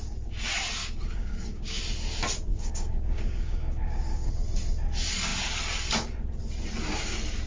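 A series of short rubbing and scraping sounds from wooden cabin cupboards and fittings being handled, over a steady low hum.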